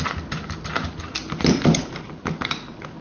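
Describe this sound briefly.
Small screwdriver turning a terminal screw on a plastic extension board, with irregular light clicks and scrapes of the tip in the screw head and the board being handled, as the red live wire is clamped to the switch terminal.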